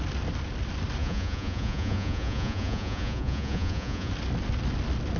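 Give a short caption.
Heavy rain pelting a moving car's windshield and roof, heard from inside the cabin, over a steady low rumble of tyres on the wet road.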